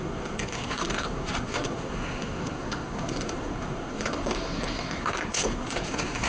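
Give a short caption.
Scissors cutting through cardboard: scattered snips and clicks.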